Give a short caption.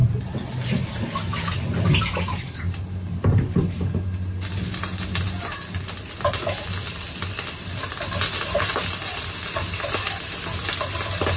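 Sliced onions and ginger sizzling in olive oil in a frying pan, with a wooden spatula stirring and scraping the pan.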